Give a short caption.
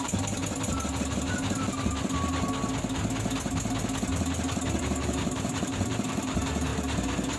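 A fishing boat's inboard engine running steadily with a fast, even knock.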